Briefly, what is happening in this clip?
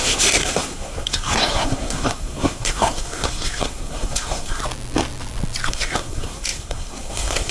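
Close-up crunching and chewing of crushed purple ice: a dense run of crisp crackles, with several louder bites scattered through, over a steady low hum.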